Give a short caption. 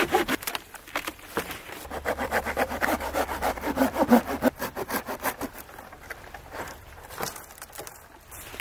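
Hand saw cutting through wood in several bouts of rapid back-and-forth strokes, with short pauses between them.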